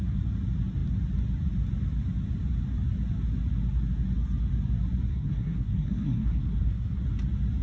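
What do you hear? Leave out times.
Steady low rumble of a jet airliner's cabin noise during the descent to landing, the engines and rushing air heard from inside the cabin.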